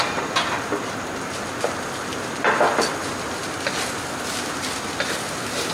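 Spatula knocking and scraping against a steel wok while fried rice is stir-fried and scrambled egg is tipped in from a metal tray: a few scattered clicks and taps, the loudest cluster about two and a half seconds in, over a faint steady hiss.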